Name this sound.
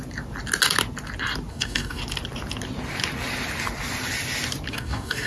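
cat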